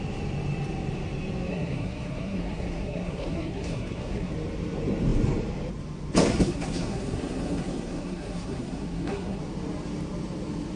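Dubai Metro train heard from inside the car: a steady low rumble with a faint high electric whine that slowly falls in pitch as the train slows. A sharp, loud clunk comes about six seconds in, and a lighter one near the end.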